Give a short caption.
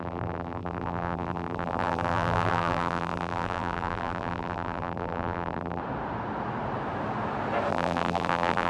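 Trains running on nearby tracks.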